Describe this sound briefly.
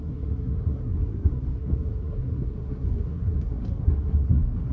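Cabin sound of a Class 450 Desiro electric multiple unit on the move.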